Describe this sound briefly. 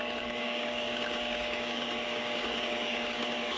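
Electric hand mixer running at medium speed, its steady motor whine and whirring beaters whipping warmed whole eggs and sugar into a foam for a genoise.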